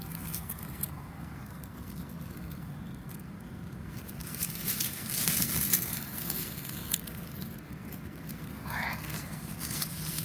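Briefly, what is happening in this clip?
Scattered crackles and rustles over a steady low hum.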